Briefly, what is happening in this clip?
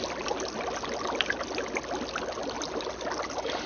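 Chopped dry ice bubbling steadily in a sink of cold water, a dense even patter of bubbles as the frozen carbon dioxide turns back to gas.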